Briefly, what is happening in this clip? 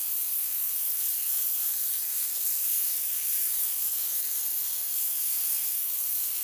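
Steam cleaner jetting steam: a steady, high-pitched hiss that runs without a break.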